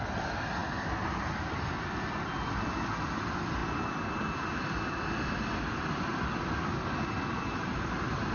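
A Japanese gunpowder tube firework spraying a fountain of sparks: a loud, steady rush of burning powder that neither pauses nor breaks into separate shots.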